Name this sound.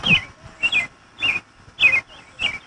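bird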